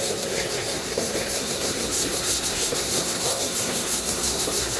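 Scale-model Corliss steam engine running: a steady hiss with a fast, even pulsing beat, and faint voices behind.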